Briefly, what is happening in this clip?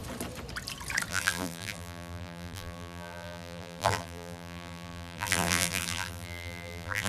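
Serval pawing at shallow water in a plastic tub.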